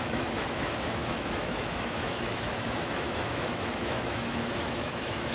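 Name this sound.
freight train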